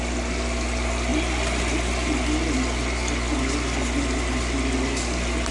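Water trickling from a feed tube into a hydroponic bucket, a steady running-water sound over a constant low hum.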